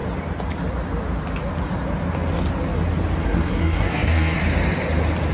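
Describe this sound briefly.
Christian Louboutin So Kate stiletto heels clicking step by step on paving stones.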